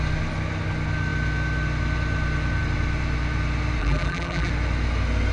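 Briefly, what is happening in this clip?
A John Deere tractor's six-cylinder diesel engine idling steadily.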